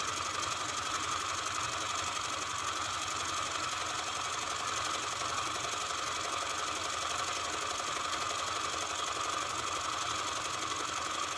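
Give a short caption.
Small Sterno-fired Robert Fulton Line vertical oscillating steam engine running steadily under steam, a fast, even mechanical clatter.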